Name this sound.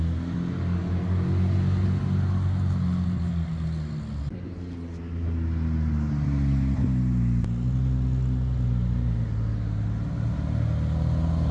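car engine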